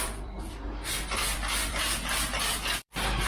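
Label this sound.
spray bottle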